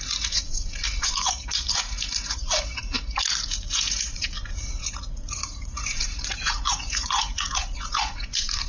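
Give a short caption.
Crispy fried chicken being bitten and chewed close to the microphone: a steady run of crisp crunches with short pauses between bites.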